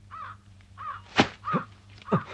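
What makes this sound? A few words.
bird call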